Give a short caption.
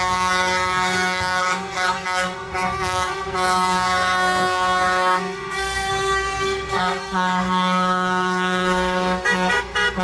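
Many truck air horns blaring together in long, overlapping blasts, with the engines of heavy trucks running underneath: protest honking from a truckers' strike convoy.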